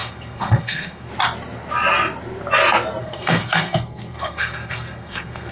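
Plastic shrink wrap being torn off a box of trading cards, then the foil packs inside handled and pulled out: irregular crinkling and rustling with sharp clicks and taps, loudest a little past the middle.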